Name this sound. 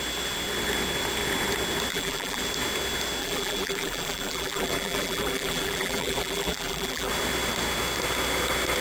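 wind and spray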